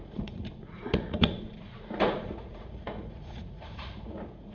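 Socket ratchet tightening bolts on an aluminium axial cam pressure washer pump, with a few scattered clicks and metal knocks as the ratchet is worked.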